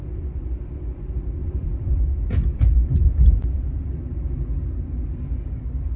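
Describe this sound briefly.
Road noise inside a moving car's cabin: a steady low rumble.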